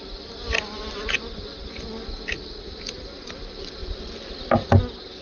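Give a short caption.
Honeybees buzzing steadily around an open hive, with scattered clicks and knocks.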